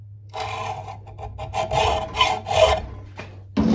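Long flat hand file worked back and forth across a knife's wooden handle held in a vise: dry rasping strokes begin about half a second in, roughly two a second. A faint steady low hum runs underneath.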